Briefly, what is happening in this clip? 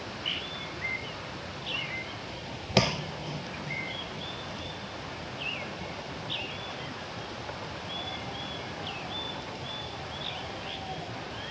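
Plain prinias calling: a steady run of short, high chirps and chips, with lower curving notes underneath.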